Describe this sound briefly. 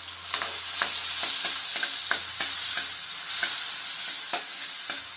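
Chopped garlic and ginger sizzling in hot oil in a pan, with a steady hiss and irregular clinks and scrapes of a metal spatula against the pan as they are stirred.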